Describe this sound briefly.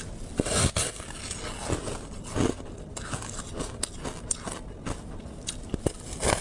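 Biting and chewing a thin slab of refrozen shaved ice, close to the microphone: a continuous run of crunches with a few louder bites.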